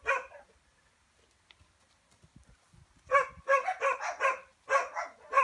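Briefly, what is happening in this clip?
A small dog yapping in quick runs of short, high-pitched barks, several barks close together in each run, four runs with pauses between.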